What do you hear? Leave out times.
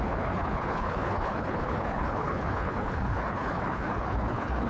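Sea waves breaking and washing over a beach of round mongdol pebbles, a steady rush of surf.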